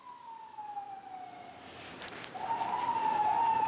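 Emergency vehicle siren wailing in the distance: a single tone slides slowly downward, then rises again after about two and a half seconds and grows louder toward the end.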